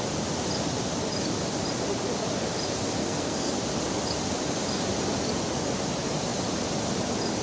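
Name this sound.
ambience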